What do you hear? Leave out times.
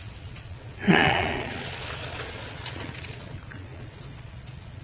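Steady, high-pitched insect chorus like crickets.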